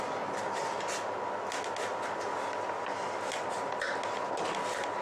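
Kitchen knife cutting an apple into chunks on a plastic cutting board: irregular light taps of the blade on the board, a few a second from about one and a half seconds in, over a steady background hiss.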